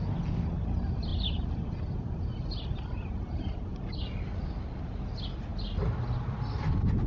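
Wind rumbling on the microphone, with a small bird giving short, high chirps every second or so. About seven seconds in, the low rumble swells louder.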